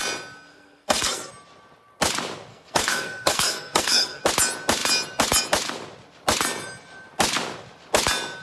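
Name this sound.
rifle gunfire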